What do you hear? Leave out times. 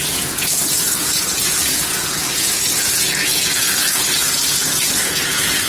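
Hand-held bath sprayer running steadily, water spraying onto a dog's thick coat and splashing in the grooming tub.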